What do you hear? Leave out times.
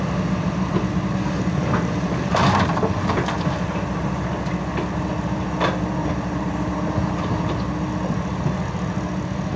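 Hyundai 140 hydraulic excavator's diesel engine running steadily as the machine swings and digs soil. A few sharp clanks break through.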